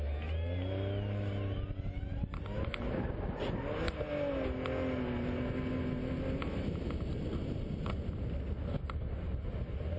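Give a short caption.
Autocross race car's engine revving hard and falling back as it shifts and corners, heard on board over loud tyre and road noise.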